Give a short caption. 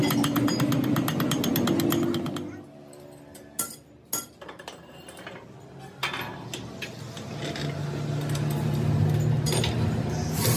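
Steel tools and parts clinking and knocking in a metal workshop, over a steady background noise.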